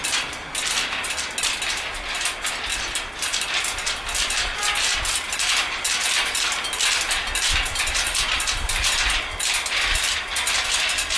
hotel, beijing
flapping, cords, beijing, hotel, flags
2 April, ~18:00